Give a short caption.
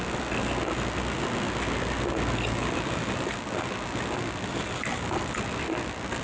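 Close-up sounds of eating rice and side dishes by hand: chewing and mouth smacks, with fingers gathering food on a plate, heard as many short, irregular clicks and smacks.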